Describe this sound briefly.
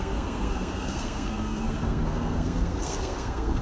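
Wind rumbling on the microphone while riding a bicycle, a steady low noise.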